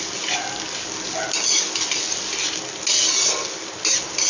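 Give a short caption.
Potato cubes and lentils frying in oil in a metal kadai, sizzling steadily, while a metal spatula stirs and scrapes them against the pan in repeated bursts.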